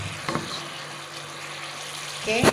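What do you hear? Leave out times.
Fish in chilli sambal sizzling in a pan over low heat, a soft steady hiss.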